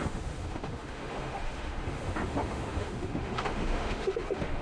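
Wind buffeting the microphone and waves rushing along a Great Dane 28 sailboat running downwind through choppy seas, with scattered short knocks from the boat and two brief squeaks near the end.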